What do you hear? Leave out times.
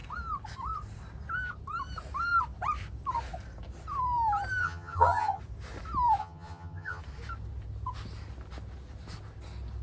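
Nursing puppies squeaking and whimpering.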